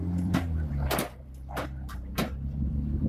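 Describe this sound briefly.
An engine or motor running steadily.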